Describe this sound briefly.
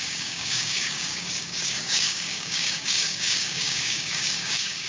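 Beef steak frying in a nonstick pan on a portable gas camp stove.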